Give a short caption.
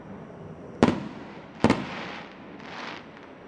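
Aerial fireworks shells launching and bursting: about twenty sharp bangs at irregular intervals, with hissing swells between them.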